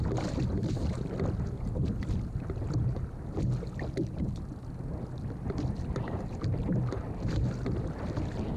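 Wind buffeting the microphone of a camera mounted on a fishing kayak, with water slapping against the kayak's hull and scattered small knocks.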